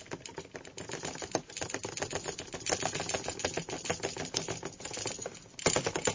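Fast, dense clicking and rattling of hard plastic, like rapid typing, as a plastic Transformers toy is shaken and handled; it thickens after about a second, drops out briefly around five and a half seconds in, then comes back louder.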